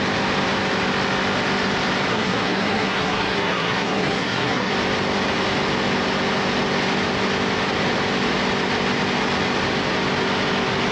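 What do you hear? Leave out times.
Ducati Multistrada V2S's 937 cc Testastretta V-twin running at cruising speed under a steady rush of wind and road noise.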